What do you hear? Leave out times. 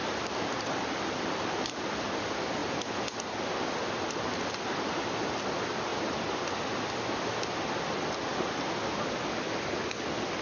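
Steady rushing of a waterfall, with scattered sharp clicks and snaps of dry sticks being gathered and handled.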